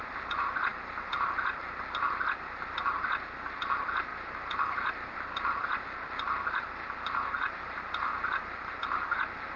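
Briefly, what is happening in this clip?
Homemade solenoid engine running on 9 volts: a steady rhythm of mechanical clicks as the solenoid drives the flywheel round.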